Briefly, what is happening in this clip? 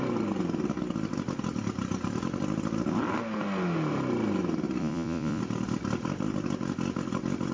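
1994 Mariner 40 hp two-stroke outboard idling steadily on flushing muffs with the lower unit out of the water, warming up after a cold start.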